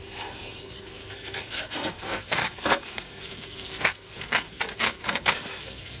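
Rusty hand saw cutting through the woody stems of a bush, a run of about a dozen short, uneven strokes, followed near the end by a longer rustle of leaves and branches.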